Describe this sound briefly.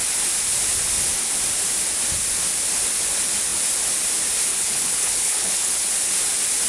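A tall waterfall, about 100 feet, falling in spate after a day of rain, heard close to its foot: a loud, steady rush of water crashing into the pool below.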